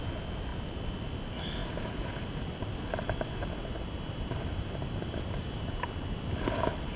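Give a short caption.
Scattered small clicks, taps and rustles of hands handling a landed lake trout and working the hooks out of its mouth, over a faint steady high whine.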